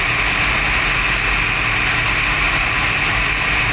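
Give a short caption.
Motorcycle cruising at a steady road speed: a constant engine drone mixed with wind and road noise, with no change in throttle throughout.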